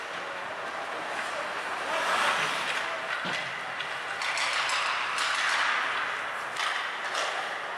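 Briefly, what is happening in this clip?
Ice hockey game sounds: skates scraping and carving the ice in a steady hiss, with sharp clacks of sticks on the puck and the ice scattered throughout, and players' indistinct shouts.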